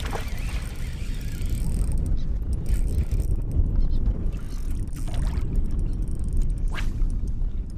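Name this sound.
fish splashing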